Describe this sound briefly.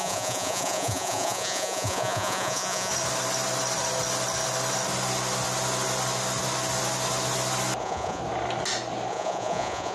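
Milling machine with an end mill cutting cast iron: a steady whine over a loud even hiss.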